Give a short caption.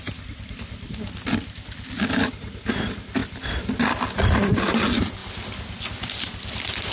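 Dry grass and reed stalks rustling and crackling, with irregular snaps and scrapes as they are pushed aside by hand and blade.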